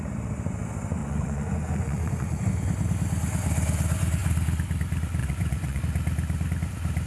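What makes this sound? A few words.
motorcycle exhaust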